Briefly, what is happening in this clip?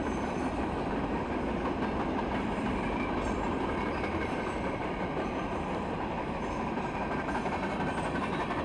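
Freight train cars rolling steadily over the rails, a continuous loud rumble and rattle with faint high wheel squeals now and then.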